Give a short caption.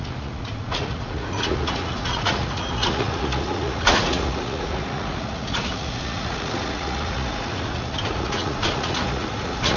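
Farm tractor engine running at low revs as the tractor slowly manoeuvres a four-wheeled farm trailer, with scattered clanks and knocks throughout.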